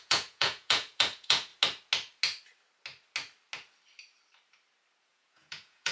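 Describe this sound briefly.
Hammer tapping a small hand chisel into wood to cut a recess by hand.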